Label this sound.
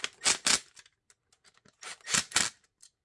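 power driver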